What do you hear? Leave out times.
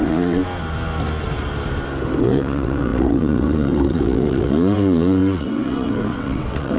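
2020 Yamaha YZ125X's 125 cc two-stroke single-cylinder engine revving up and dropping back over and over.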